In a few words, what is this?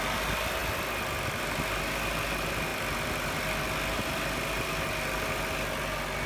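golf cart engine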